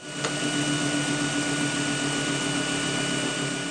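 Small high-speed rotary tool drilling into a die-cast metal toy car body: a steady whine with a few fixed tones that builds up just after the start, holds, and eases off near the end.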